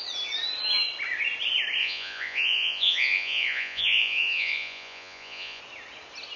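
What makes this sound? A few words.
bird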